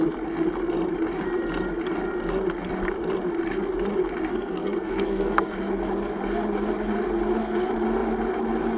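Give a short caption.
Road traffic heard from a moving bicycle: car engines running in slow traffic alongside.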